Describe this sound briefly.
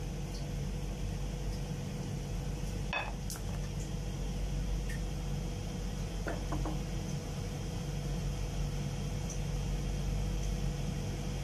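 Scattered light clicks and clinks, about ten of them, as a plastic scoop knocks against plastic puto molds on a metal steamer tray while batter is poured in. A steady low hum runs underneath.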